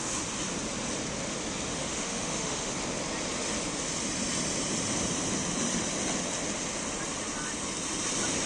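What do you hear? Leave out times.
Small waves breaking on a sand-and-pebble beach and washing against a rock groyne: a steady wash of sea noise.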